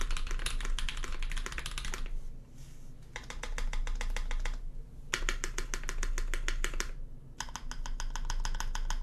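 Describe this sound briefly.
Mechanical keyboard typing: an Alpine65 65% board with lubed Creamsicle linear switches on an FR4 plate, no sound dampening, and GMK keycaps, clacking in fast continuous typing.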